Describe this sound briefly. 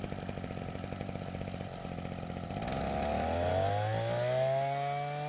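Maruyama MBS 2630T brush cutter's two-stroke engine idling.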